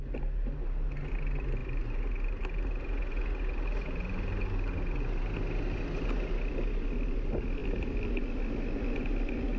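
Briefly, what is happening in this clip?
Steady road and vehicle noise with a deep rumble.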